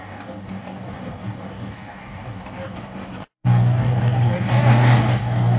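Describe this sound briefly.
A cement mixer's motor running with a steady low hum.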